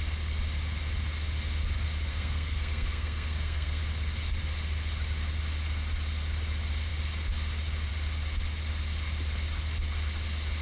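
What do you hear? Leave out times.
Small boat under way: a steady low hum from its motor carried through the hull.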